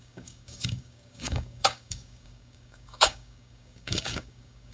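Paper cut-out being handled on a table: a few separate short rustles and crisp taps of paper, the sharpest about two and three seconds in.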